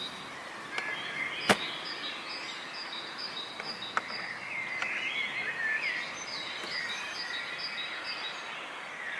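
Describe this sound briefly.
Dawn chorus of many songbirds: overlapping chirps and warbles, with one bird repeating runs of quick, evenly spaced high notes.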